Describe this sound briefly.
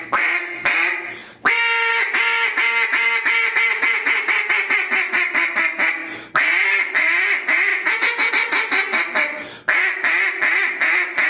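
Acrylic single-reed duck call (Buck Brush) blown in a string of quacking sequences with short breaks between them, among them a long run of quacks falling in pitch and a faster run of short notes.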